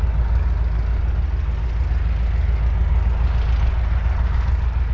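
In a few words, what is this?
aircraft engine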